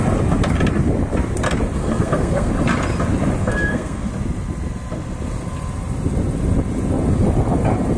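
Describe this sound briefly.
Komatsu PC490LC excavator running its diesel engine and hydraulics as the boom and bucket swing, with occasional sharp metallic knocks.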